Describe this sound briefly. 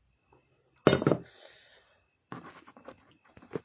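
Soft clicks and smacks of fingers mixing rice and curry on a plate.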